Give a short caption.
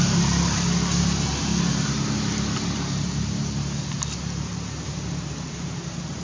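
Motor vehicle engine noise from passing road traffic.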